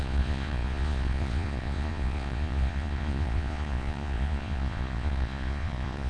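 Freight train of covered hoppers and tank cars rolling past, a steady deep rumble of steel wheels on rail.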